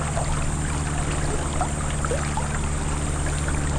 Big Creek, Indian Camp Creek Park, Moscow Mills, Missouri, USA - Big Creek September
Big Creek in September